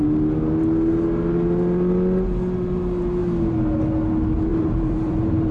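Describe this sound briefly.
Toyota GR86's 2.4-litre flat-four boxer engine, heard inside the cabin while it pulls on track.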